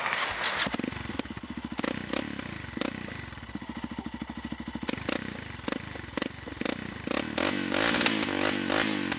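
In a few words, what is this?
motorcycle exhaust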